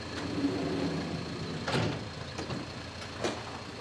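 Ambulance van idling at its open rear doors, with two sharp clunks, about two seconds and three and a half seconds in, as the stretcher is handled in the back.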